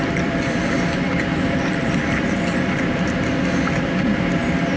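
A person chewing a mouthful of baked chicken, with faint, scattered mouth clicks over a steady low background hum.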